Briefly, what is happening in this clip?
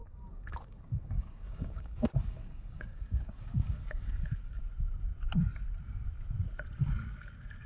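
Water sloshing and gurgling around a camera held at the waterline beside a boat's hull, in irregular low surges, with a few sharp knocks.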